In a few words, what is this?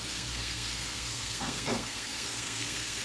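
frying meat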